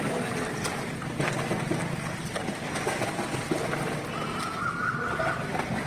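Pool water sloshing and splashing as a swimmer strokes through it, a steady wash of water noise with small splashes.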